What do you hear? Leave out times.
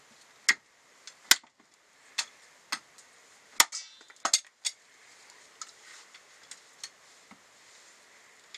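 Large knife chopping raw meat on a wooden board.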